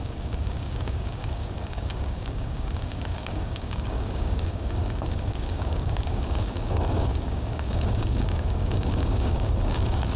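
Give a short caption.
Gasoline-lit brush-pile fire crackling, with scattered sharp pops.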